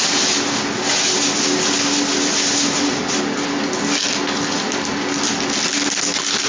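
Clear plastic ham-maker bag rustling and crinkling as it is handled and opened, louder and denser near the end. A faint steady hum runs underneath.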